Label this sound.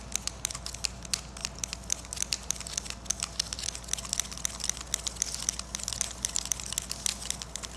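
drawing tool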